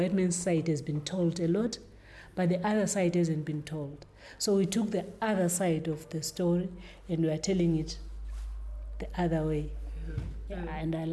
I had been witnessing Thembi training a group of young dancers upstairs for a while; now we are in Thembi’s office, and the light is fading quickly outside. Somewhere in the emptying building, you can still hear someone practicing, singing… while Thembi beautifully relates many of her experiences as a women artist. Here she describes to me her new production and especially the history it relates…
Thembi Ngwabi was trained as an actress at Amakhosi and also become a well-known bass guitarist during her career; now she’s training young people as the leader of the Amakhosi Performing Arts Academy APAA.
The complete interview with Thembi Ngwabi is archived at:
29 October 2012, ~18:00